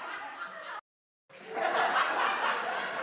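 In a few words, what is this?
laugh track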